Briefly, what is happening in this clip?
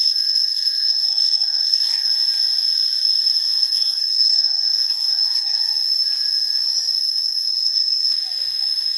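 A steady high-pitched drone of insects, unbroken throughout. Under it, now and then, faint scrapes and knocks of a hand tool digging into dry soil.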